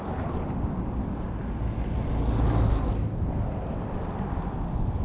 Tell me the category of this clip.
Sound effects > Vehicles